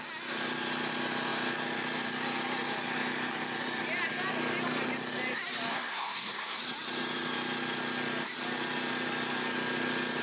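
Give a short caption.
A steady mechanical buzzing drone that runs unchanged throughout, with indistinct voices in the background.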